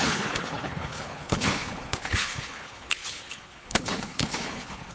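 Ragged black-powder rifle-musket fire with blanks: many sharp shots at irregular intervals, each followed by a short echo. The loudest shots come about one and a half seconds in and near four seconds.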